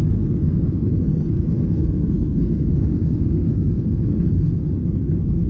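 Steady low rumble of a Boeing 737-800 heard from inside the passenger cabin: engine and airflow noise with no change in pitch.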